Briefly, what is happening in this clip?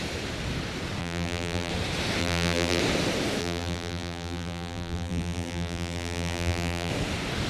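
Small sea waves washing onto the shore, with wind buffeting the microphone in a low rumble.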